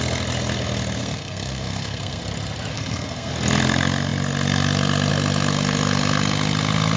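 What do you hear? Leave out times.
Mahindra farm tractor's diesel engine labouring under load as it tows a loaded trolley through deep mud.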